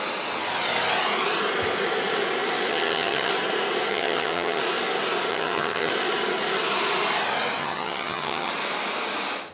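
Handheld gas blowtorch burning steadily with a loud, even rushing flame, played on a Kevlar cord that does not melt. It starts with a click about a third of half a second in and cuts off abruptly at the end.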